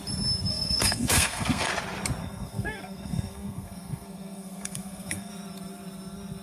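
Two gunshots in quick succession, about a third of a second apart, the second trailing off in an echo.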